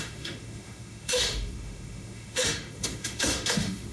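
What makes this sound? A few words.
clicking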